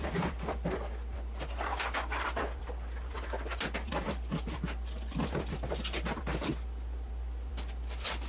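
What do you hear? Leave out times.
Cardboard boxes and packaging handled during tidying.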